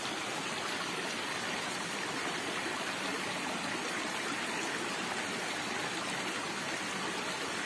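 Water of a rain-fed seasonal creek rushing down a series of small rocky cascades, a steady, even rush.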